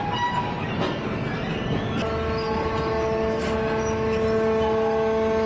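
RUF hydraulic wood briquette press running, with knocking and clatter as the sawdust briquettes are pushed out. About two seconds in, a steady whine of several held tones sets in and carries on.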